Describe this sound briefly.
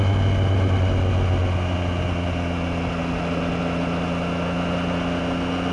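Yamaha FZ-09 motorcycle's three-cylinder engine pulling away.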